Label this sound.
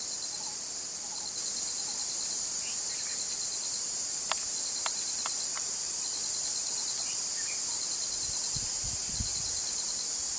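insects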